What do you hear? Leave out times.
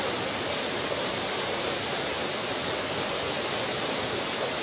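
Small waterfall pouring over a stone wall and splashing into the pool below: a steady rush of falling water.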